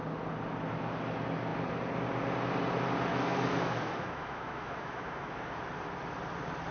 1967 Ford Mustang, Turning Corner, Medium Speed (Neumann 190i, Sound Devices 722)
AR, USA